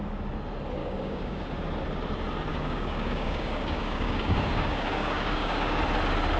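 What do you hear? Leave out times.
Heavy diesel rotator tow truck running and pulling away with a utility truck in tow.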